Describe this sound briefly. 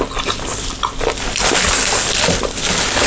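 Edible chalk being bitten and chewed in a person's mouth, a run of sharp dry crunches.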